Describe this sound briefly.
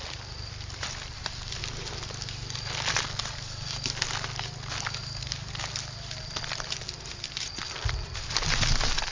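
Dry bamboo stems and straw being pulled aside and dug through by hand and with a machete: irregular crackles, snaps and scrapes of brittle stems and soil. A steady high insect trill runs underneath.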